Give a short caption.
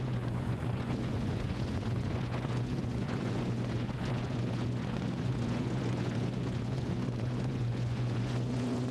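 Multirotor drone's electric motors and propellers running, heard from the camera on board in flight: a loud, steady low hum, with wind rushing over the microphone.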